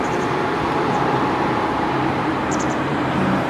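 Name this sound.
ambient noise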